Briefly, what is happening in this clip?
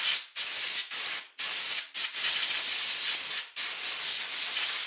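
Compressed-air blow gun hissing in a run of blasts with about five brief breaks, blowing dirt off a motorcycle's rear brake master cylinder and brake line fittings before the line is loosened.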